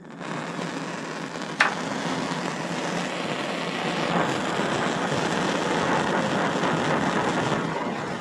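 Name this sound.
gas torch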